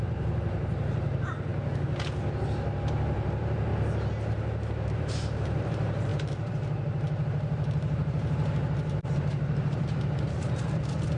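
Electric train running at speed, heard from inside the passenger car: a steady low rumble and hum from the wheels and running gear, with a few sharp clicks from the rails.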